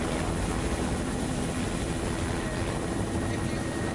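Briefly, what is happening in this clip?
Helicopter engine and rotor running, heard from inside the cabin: a loud, constant rumble with a steady hum through it.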